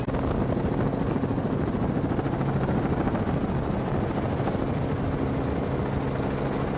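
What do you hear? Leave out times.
Helicopter rotor and engine running steadily in flight, heard from inside the cabin: a loud, continuous drone with a steady low hum.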